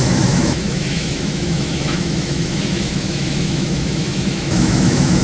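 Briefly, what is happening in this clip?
Chicken breasts sizzling on a commercial gas char-grill over a steady low mechanical hum of kitchen equipment, with a few faint clicks of metal tongs on the grill.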